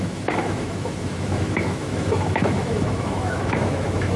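Tennis rally: the ball struck back and forth by rackets, a sharp knock about once a second, five in all, over a faint steady hiss.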